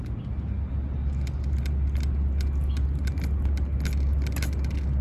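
Cats crunching dry food: scattered small, sharp clicks over a steady low rumble.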